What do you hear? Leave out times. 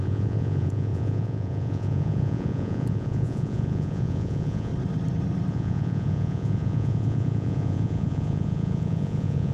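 Mercedes-Benz Citaro Facelift city bus engine running steadily as the bus drives, heard from inside the passenger cabin.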